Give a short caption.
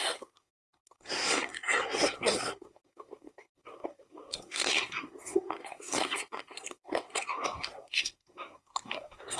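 A person chewing mouthfuls of buffalo innards curry with rice and greens: crunchy chewing in irregular bouts, with short pauses between mouthfuls.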